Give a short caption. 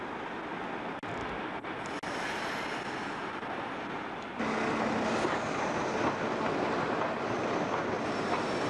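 Electric trains running through a station: wheels on rail joints and traction motor noise.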